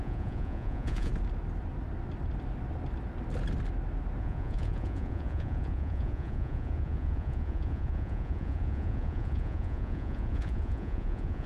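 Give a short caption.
Steady low rumble of a car driving at road speed, tyre and engine noise heard from inside the cabin, with a few faint clicks.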